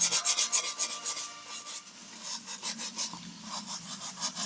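Stiff-bristled shoe brush scrubbing back and forth over a black leather shoe, working black shoe polish into the leather. Quick rasping strokes, several a second, fainter about two seconds in and then picking up again.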